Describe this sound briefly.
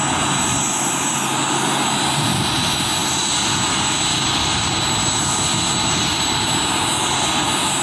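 Boeing CH-47 Chinook's twin turboshaft engines running at ground idle with its rotors turning slowly: a steady turbine whine over a broad rushing roar.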